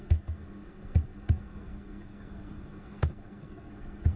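Computer keyboard keys being typed: about six separate, sharp clicks at uneven intervals, over a steady low electrical hum.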